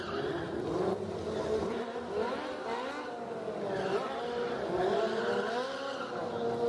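Sport motorcycle engines revving up and down during wheelie stunts, with several engine notes overlapping.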